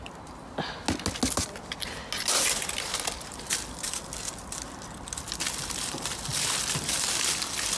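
Orange plastic plant pot being handled and knocked over soil: a quick cluster of sharp knocks about a second in and a louder knock a second later, then a stretch of rustling and scraping of compost and handling.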